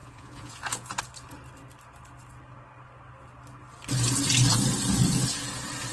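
A bathroom tap is turned on about three and a half seconds in, and water runs into the sink to rinse off foaming face wash. Before that there are only a few faint clicks.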